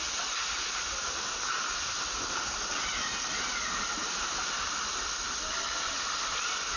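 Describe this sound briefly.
A steady, even hiss of ice hockey rink ambience, heard from the players' bench, with no distinct knocks or strokes. Faint voices carry in the background.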